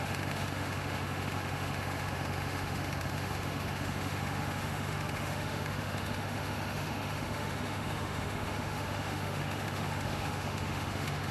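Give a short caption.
Engine of a vintage Ford tractor running steadily under way on the road, heard from the driver's seat.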